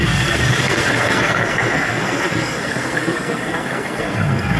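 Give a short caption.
Underwater sound heard through a GoPro housing on a scuba dive: a steady, dense crackle.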